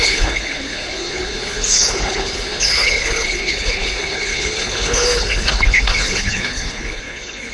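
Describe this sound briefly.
OTL electric go-kart motor whining, its pitch rising and falling with speed, with short tyre squeals as the kart corners.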